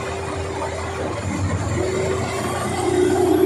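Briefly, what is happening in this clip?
New Holland 3630 tractor's diesel engine running steadily with a constant whine over it.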